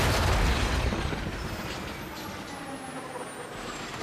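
Mi-8 helicopter crash-landing: a sudden heavy impact as it hits the ground, then a rumbling skid across the dirt that fades over about two seconds.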